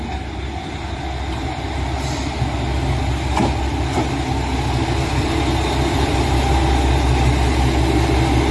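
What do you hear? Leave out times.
Diesel express railcar running into a station, its engine rumble growing steadily louder.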